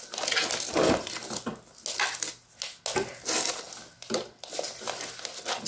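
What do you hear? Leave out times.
Velcro straps being ripped open and pressed shut in short, irregular rasps while the buggy attachment's straps are fastened around a hoverboard, mixed with the handling of the frame.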